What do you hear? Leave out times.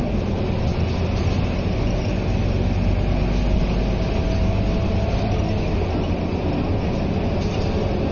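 Scania K230UB bus heard from inside the cabin while driving: the rear-mounted five-cylinder diesel engine running under way over steady road and body noise. A whine rises and falls several times through the ride.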